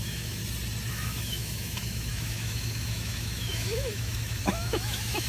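Water hissing steadily from a garden hose spray nozzle as the spray rains onto leafy plants, with a steady low hum underneath.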